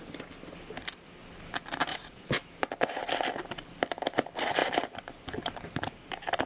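Screws being turned into the plastic airbox of a Rotax Max kart engine with a hex driver: irregular small clicks and brief scraping of the tool and screws against the plastic.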